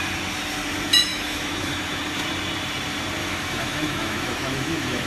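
Steady hum and hiss of a JLC-80KW medium-frequency induction forging furnace running while bar ends heat red-hot in its coil, with one short sharp ring about a second in.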